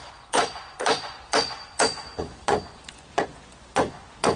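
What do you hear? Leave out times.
A claw hammer driving 3-inch galvanized common nails into treated lumber rim joists: a few scattered strikes.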